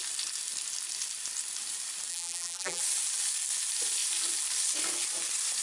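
Sliced onions sizzling in hot oil in a stainless steel pan, stirred with a wooden spatula. A single sharp knock comes about two and a half seconds in.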